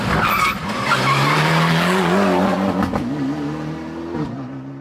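Rally car engine at full throttle through a bend, its note climbing as it accelerates, then dropping and fading as the car draws away near the end.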